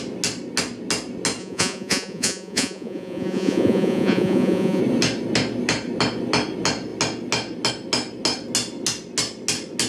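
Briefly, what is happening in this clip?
Hand hammer blows on a red-hot steel bar lying on an anvil, flattening and drawing out the round bar.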